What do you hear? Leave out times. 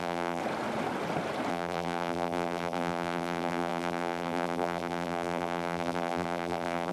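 Shallow, rocky river flowing and splashing over stones: a steady, even rush of water with no breaks.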